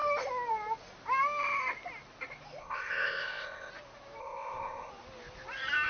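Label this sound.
toddler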